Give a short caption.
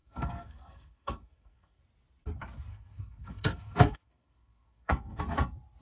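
Metal parts being handled and fitted: the aluminium front yokes (triple clamps) and steering stem of a Suzuki DR-Z400 going into the frame's steering head.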